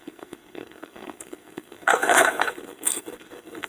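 Fishing lures and tackle being handled. There are faint small clicks, then about two seconds in a brief, loud rattle, and one more sharp click about a second later.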